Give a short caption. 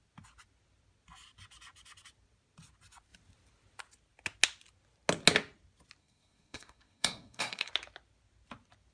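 Posca paint marker tip scratching and rubbing over a painted surfboard in short, irregular strokes, broken by a few sharp taps.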